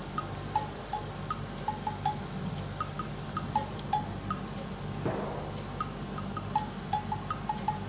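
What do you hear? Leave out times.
Light, irregular tinkling of small bells or chimes: short ringing notes at a few repeating pitches, scattered through the whole stretch, over a low steady hum.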